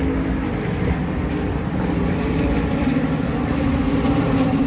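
Engine noise, loud and steady: a low rumble with a few engine tones that hold a near-constant pitch.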